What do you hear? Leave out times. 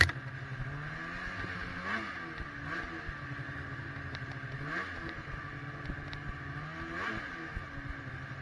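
2016 Arctic Cat XF 8000 snowmobile's 800cc two-stroke twin running under a rider's throttle.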